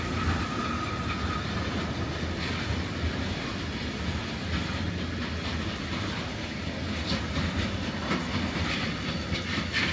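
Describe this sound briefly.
Freight train rolling through the station.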